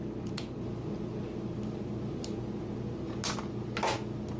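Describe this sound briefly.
Scissors snipping and plastic wrap crinkling and tearing as a wrapped plastic toy egg is cut open and unwrapped, in scattered sharp snips and clicks. A steady low hum runs underneath.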